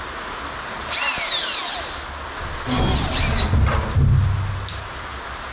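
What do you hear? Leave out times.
Cordless drill running in short bursts against a piece of MDF as the board is fixed over a vent hole. First comes a run whose pitch falls away as the motor winds down.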